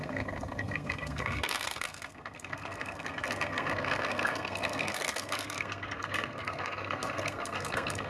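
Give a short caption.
Many glass marbles rolling and rattling down a grooved wooden marble-run board, knocking against each other and dropping into a plastic toy dump truck's bed.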